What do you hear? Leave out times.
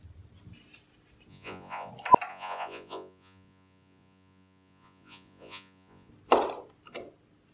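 Screwdriver turning small screws into a polished aluminium syringe body: scraping and metal-on-metal clicks.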